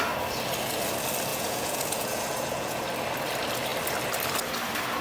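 Eggs frying in hot bacon fat in a cast iron skillet, a steady sizzle, with one sharp crack of an eggshell just after the start.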